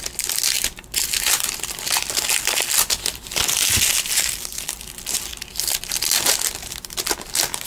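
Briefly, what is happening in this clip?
Foil wrappers of Totally Certified basketball card packs crinkling and tearing as they are ripped open and peeled apart by hand, an irregular rustle with sharp crackles.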